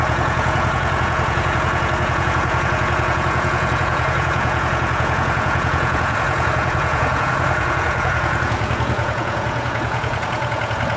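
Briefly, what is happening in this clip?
Zetor 25A tractor's two-cylinder diesel engine running steadily while the tractor plows snow with its front blade, heard up close from the driver's seat.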